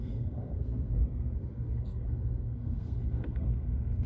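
Steady low rumble of a 485 series electric train running, heard from inside the car: wheels on the rails and running gear, with a couple of faint clicks about three and a half seconds in.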